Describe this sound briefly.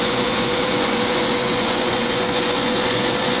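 Hand-held power tool with a dry core bit drilling through a thin 3.5 mm Kerlite tile, its motor running at a steady pitch with a constant whine over the grinding noise.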